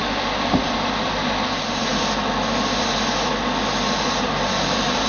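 Airbrush spraying paint in short hissing passes, starting about two seconds in and cut off briefly three times as the trigger is let go, over the steady rush of a spray booth's exhaust fan.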